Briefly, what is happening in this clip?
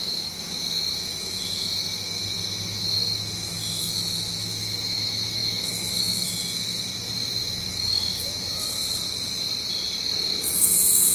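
Crickets and other insects chirring at dusk: a steady, pulsing high trill throughout.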